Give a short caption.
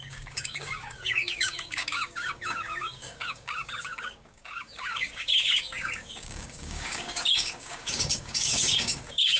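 A flock of budgerigars chattering.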